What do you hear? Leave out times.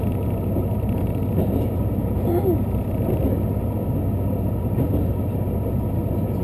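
Steady running noise inside the cabin of a moving limited express diesel train: an even low rumble of wheels on rail and engine, with a few faint knocks.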